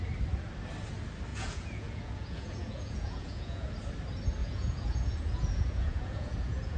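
Outdoor ambience: a steady low rumble, typical of wind on the microphone, with a few faint bird chirps about three and a half to five and a half seconds in.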